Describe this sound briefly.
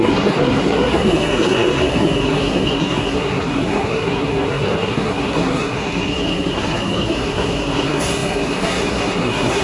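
New York City Subway R160 train running into the station: a steady heavy rumble of wheels on the rails, with several brief high wheel squeals as it slows along the platform.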